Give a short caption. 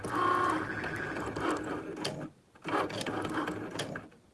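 Cricut Maker's carriage and roller motors running in stretches as the Foil Quill draws, stopping and starting with four short pauses between moves.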